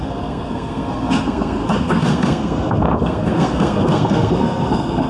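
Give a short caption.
R160B subway train with Siemens propulsion running on the rails.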